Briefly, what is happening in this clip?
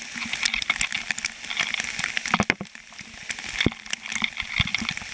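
Water pouring and splashing close by inside a dam outlet: a steady rushing hiss dense with small splashes and drips.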